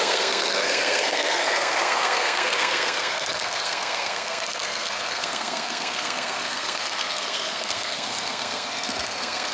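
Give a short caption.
Märklin HO-scale model train running along metal track: a steady rolling rattle of small wheels on rail, with occasional faint clicks.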